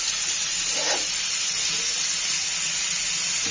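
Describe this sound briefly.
Marinated chicken pieces sizzling steadily in a dry nonstick frying pan with no oil, over a gas flame set to medium-low.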